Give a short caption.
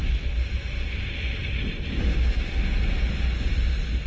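Wind buffeting an action camera's microphone during a ski descent, heard as a deep rumble, over the hiss of skis running on groomed snow.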